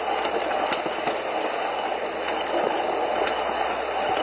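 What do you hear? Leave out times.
Wheels of a 5-inch-gauge pedal-powered rail car rolling along the track: a steady rolling rattle.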